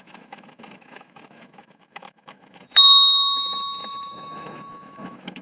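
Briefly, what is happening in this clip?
Pencil scribbling over paper masking tape on a plastic curtain rail, faint scratching strokes throughout.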